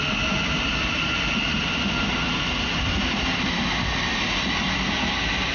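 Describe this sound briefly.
Class 717 electric multiple unit pulling out of the station.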